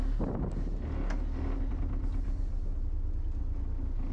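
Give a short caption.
Twin diesel engines of a Defever 43 trawler running steadily, a deep rumble with a constant hum, heard from inside the wheelhouse.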